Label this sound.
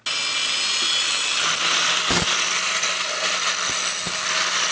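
angle grinder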